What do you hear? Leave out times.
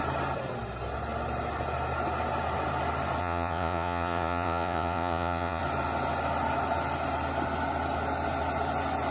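Heavy diesel engine of earthmoving machinery running steadily.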